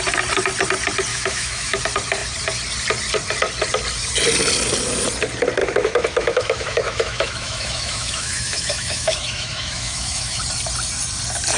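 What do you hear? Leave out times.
A stick stirring water in a plastic bucket to dissolve powdered medication, with rapid clicks and knocks against the bucket over the sloshing.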